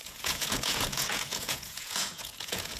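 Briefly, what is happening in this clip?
Clear plastic film crinkling and crackling as a cat claws at it and pushes through it toward hanging tuna. A few separate clicks come first.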